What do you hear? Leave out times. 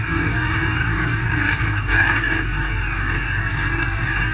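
Baja SAE off-road car's single-cylinder Briggs & Stratton engine running hard, heard onboard the moving car.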